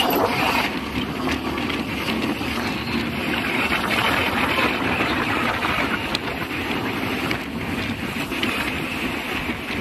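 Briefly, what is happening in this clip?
Steady rush of wind and road noise from riding a motor scooter through city traffic.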